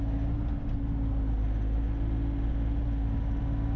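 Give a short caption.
Bobcat E42 mini excavator's diesel engine running steadily.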